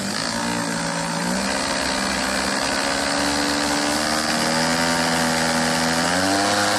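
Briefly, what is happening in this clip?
Electric mixer motor driving a small pump, running with a steady whine that climbs in pitch in several steps and grows louder as its speed control is turned up from barely on.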